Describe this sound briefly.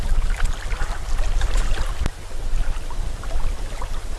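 Wind buffeting the camera microphone: an uneven low rumble that rises and falls.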